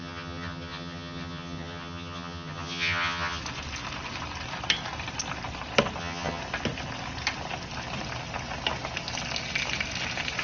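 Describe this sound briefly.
Marinated pork rib pieces frying in hot oil in a frying pan.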